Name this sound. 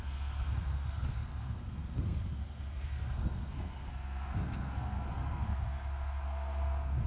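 tractor engine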